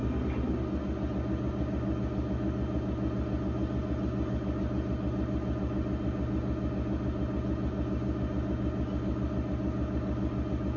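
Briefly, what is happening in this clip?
Electric pottery wheel's motor running at a steady speed with a constant hum and a fast, even pulse.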